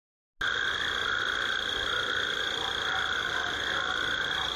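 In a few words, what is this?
frogs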